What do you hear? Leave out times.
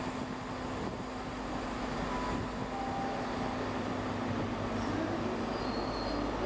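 High Speed Train (Class 43 diesel power car with Mark 3 coaches) moving slowly alongside the platform, its engine and wheels on the rails running steadily.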